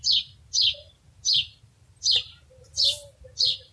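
A bird chirping over and over, six short high chirps at an even pace about two thirds of a second apart.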